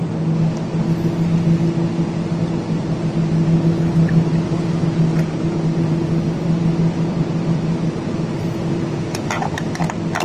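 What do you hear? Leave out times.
Steady low mechanical hum.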